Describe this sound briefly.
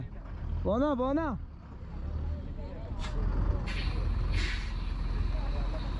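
Tourist coach's diesel engine running with a low rumble as the coach moves slowly over a rough dirt track.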